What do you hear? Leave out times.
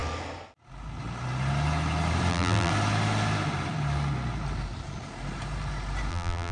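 Heavy diesel engines of earthmoving machines (bulldozer and dump trucks) running, in several cut-together shots. In the first a back-up alarm beeps.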